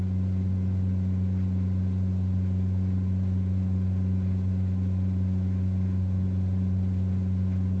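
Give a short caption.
Boat motor running steadily at constant speed, an even low drone that holds one pitch.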